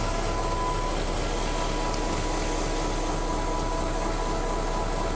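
CSX diesel locomotives running close by as they move slowly through the yard: a steady engine rumble with a thin, constant whine over it.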